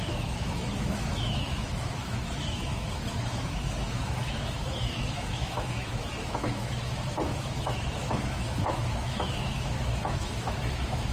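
Light clicks and taps from hand work on a video doorbell being fitted to a door frame, coming in an uneven run from about five and a half seconds in, over a steady hiss. A short falling chirp repeats every second or so.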